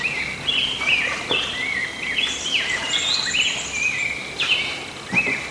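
Birds calling: many short, high chirps overlapping one another throughout. A kayak paddle splashes now and then as it dips into the river.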